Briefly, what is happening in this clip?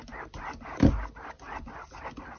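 Flat paintbrush with wet acrylic paint stroking rapidly up and down across a stretched canvas.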